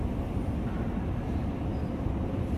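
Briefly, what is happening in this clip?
Heavy trucks' diesel engines running with a steady low rumble during loading onto the ferry.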